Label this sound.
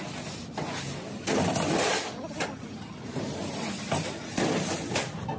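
metal clanking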